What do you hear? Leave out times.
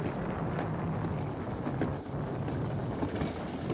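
Alpine slide sled running down a concrete chute: a steady rolling rumble, with wind buffeting the microphone.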